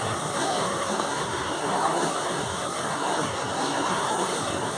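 Air rowing machine's fan flywheel whooshing steadily as the athlete rows hard, the rush swelling with each stroke about every two seconds.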